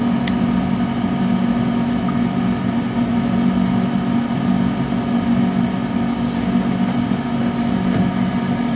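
Steady low mechanical hum with a couple of faint clicks.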